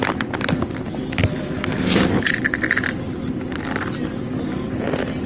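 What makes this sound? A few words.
chip bag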